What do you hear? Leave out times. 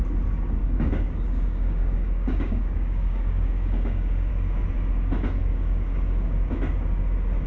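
A train running along the line, heard from inside the carriage: a steady rumble with the clickety-clack of the wheels over the rail joints.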